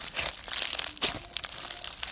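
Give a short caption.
Floam slime full of small foam beads being squeezed, kneaded and stretched by hand, giving dense crackling and popping.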